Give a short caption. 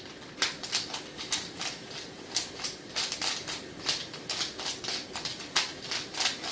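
A plastic 3x3 Rubik's cube being turned by hand.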